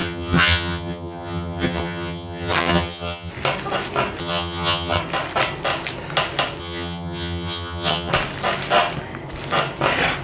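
Spatula and bowl knocking sharply against the glass baking dish twice, about two seconds apart, as the hash brown mixture is scraped out. Then a run of short soft scraping strokes, two or three a second, as the spatula spreads the mixture across the dish.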